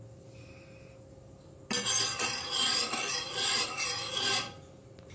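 Metal spoon stirring and scraping against the inside of a stainless steel saucepan of black jaggery syrup, mixing in a little lemon juice. The rasping scrape starts suddenly about one and a half seconds in and goes on for nearly three seconds.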